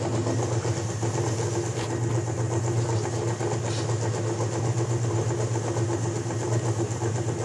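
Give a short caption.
GSL-series plastic granulator running steadily while grinding polypropylene sack twine.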